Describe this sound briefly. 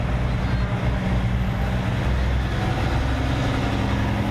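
Heavy trucks driving past one after another, their diesel engines running.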